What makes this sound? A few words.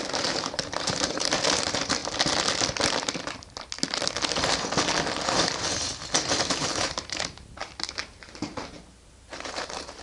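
plastic bag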